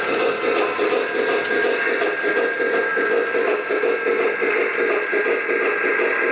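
Lionel O-gauge Union Pacific Challenger model steam locomotive running with its chuffing steam sound and the rumble of its wheels on three-rail track. Near the end its whistle starts, a steady chord of tones.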